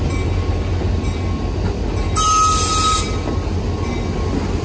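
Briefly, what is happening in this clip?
Passenger coaches rolling slowly past on the station track: a steady rumble of wheels on rail that grows louder as the cars come close.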